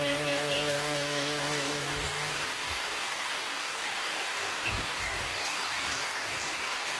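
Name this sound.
voice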